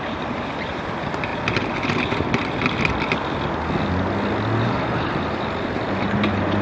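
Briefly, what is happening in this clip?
Road traffic and wind noise picked up by a camera on a moving bicycle, with a few sharp knocks as the bike goes over bumps.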